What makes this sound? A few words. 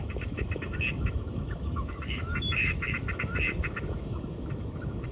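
duck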